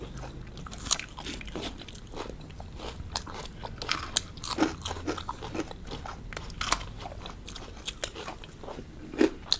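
Close-up crunching and chewing of fried onion-ring and cabbage pakoras (batter-fried fritters), with many sharp, irregular crunches as the crisp batter is bitten and chewed.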